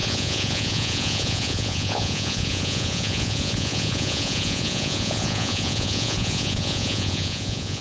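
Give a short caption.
Fish frying in hot oil in a large wok: a steady sizzle, with a few faint knocks.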